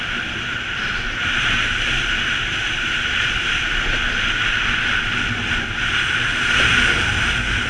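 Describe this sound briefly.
Snowboard sliding and carving down a groomed piste: a steady rushing scrape of the board on packed snow mixed with wind on the helmet camera. It starts quietly with a few light knocks.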